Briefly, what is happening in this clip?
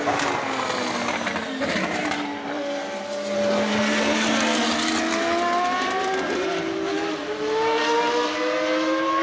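Single-seater racing cars lapping, their engines climbing in pitch gear after gear and dropping back at each upshift. Several cars are heard at once as they pass and fade.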